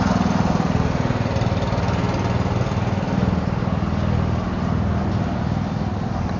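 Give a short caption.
A small engine running steadily close by, amid street-market background noise.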